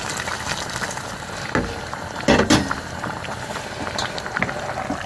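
Hot water poured from a kettle into a pressure cooker of stew, then a few sharp knocks about one and a half to two and a half seconds in, followed by a wooden spoon stirring the stew in the pot.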